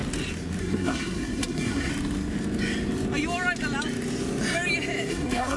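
Car engine running hard as the car is floored, heard from inside the cabin, with a steady hum throughout.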